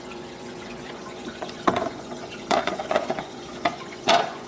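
Water trickling and splashing steadily from an AquaClear 110 hang-on-back aquarium filter, with a steady hum beneath. About five short sharp sounds break in during the second half.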